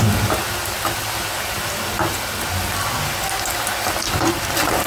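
Batter-coated snake gourd rings deep-frying in hot oil in a metal kadai: a steady sizzle of bubbling oil, with a few light clicks of a slotted metal spoon against the pan.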